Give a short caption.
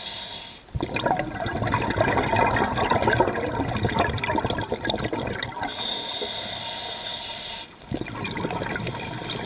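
Scuba diver breathing through a regulator underwater.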